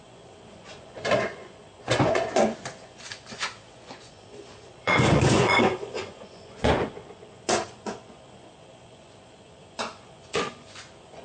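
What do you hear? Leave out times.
Dishes, pots and metal utensils being handled, with irregular knocks, clinks and clatters.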